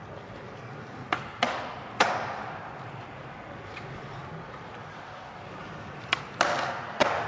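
Skateboard tricks: two groups of three sharp clacks and landing slaps, about a second in and again about six seconds in. Each group is followed by a rush of wheels rolling that fades off.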